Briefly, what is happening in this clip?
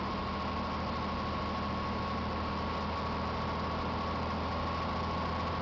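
Light aircraft's engine and propeller running steadily on final approach to landing, heard from inside the cockpit, with a steady high hum over a low drone.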